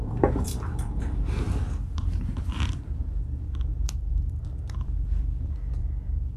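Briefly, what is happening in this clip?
Clothing rustling and handling noise as a phone camera is moved about, with scattered soft clicks and scrapes over a low steady hum.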